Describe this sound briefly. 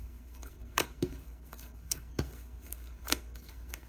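Hands kneading, folding and squeezing pink slime to work in red food colouring.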